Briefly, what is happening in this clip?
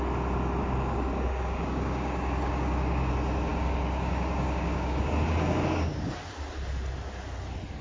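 Fishing boat's engine running hard with a steady drone.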